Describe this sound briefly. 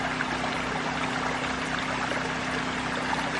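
Steady rushing noise with a faint steady hum underneath.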